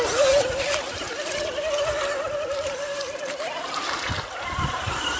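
Traxxas TRX-4 Defender RC crawler's electric motor and drivetrain whining as it drives through shallow water, the pitch wavering with load and then rising about three and a half seconds in as it speeds up toward the shore. Water splashes around its wheels.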